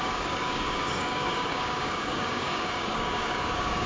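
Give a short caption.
Electric train running along the tracks: a steady rolling rumble with a high whine from the traction motors that slides slowly in pitch, and a few faint clicks.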